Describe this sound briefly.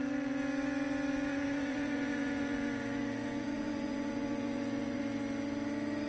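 Quadcopter drone's electric motors and propellers whining steadily, several close pitches drifting apart and back together as the motors change speed.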